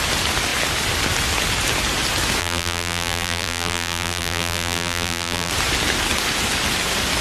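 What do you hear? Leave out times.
Steady rain falling, an even hiss throughout.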